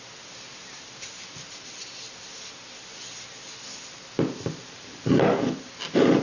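A stone being handled on a countertop: a sharp knock about four seconds in, then three louder scrapes and knocks of rock on the hard surface near the end.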